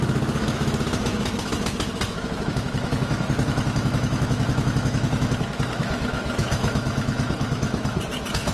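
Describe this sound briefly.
Vintage cast-iron Briggs & Stratton 16 HP engine running on a test stand, a rapid, even firing beat that drifts up and down in speed a few times. It has just been started for the first time since being set up, on its own fuel and ignition.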